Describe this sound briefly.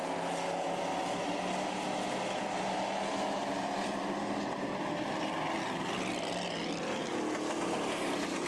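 Dirt-track super trucks racing: several engines running hard together, rising and falling in pitch as the trucks speed up, lift and pass.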